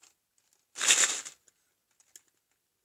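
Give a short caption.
Irregular rustling and crinkling handling noises close to the microphone, as a toy gumball machine is held and turned.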